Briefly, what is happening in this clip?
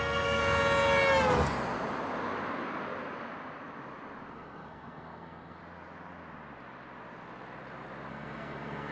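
Cars driving past on a road.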